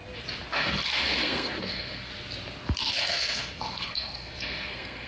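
Wet crunching and squelching of golgappas (pani puri shells) being dipped in liquid and bitten, in two main bursts about half a second in and about two and a half seconds in.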